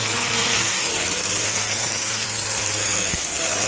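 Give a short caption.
Petrol chainsaw running at high revs while carving into a wooden log. Its engine pitch sags and recovers as the chain bites into the wood and eases off. The sound drops away briefly a few times.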